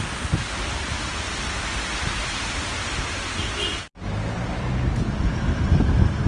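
Steady rain hiss with cars passing on a wet road. After a brief dropout about three and a half seconds in, it gives way to a duller hiss of street traffic with engine rumble.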